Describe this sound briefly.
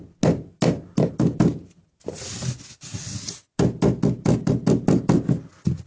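Soft-faced mallet hammering a metal carpet liner down over the carpet edge at a doorway, in steady knocks.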